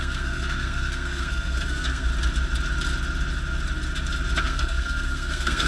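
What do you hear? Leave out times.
Valtra A95 tractor running steadily under load, driving a Woods BB84X PTO rotary cutter that chops through dense shrubs, with a steady high tone over the engine.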